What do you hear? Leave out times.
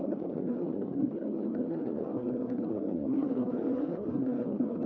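Suzuki Raider R150 motorcycle engine running while riding along the road, mixed with wind noise.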